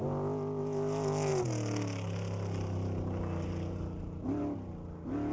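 Off-road desert race vehicle's engine running hard at high revs. Its pitch drops about one and a half seconds in, dips again briefly near the end, then climbs back up.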